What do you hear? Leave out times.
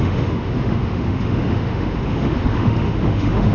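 Kawasaki ZZR1200 motorcycle cruising at road speed: steady wind noise over the microphone and road rumble, with the inline-four engine running evenly underneath.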